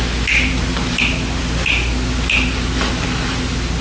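Four finger snaps in a steady rhythm, about two-thirds of a second apart, ending about two and a half seconds in, over a low steady room hum.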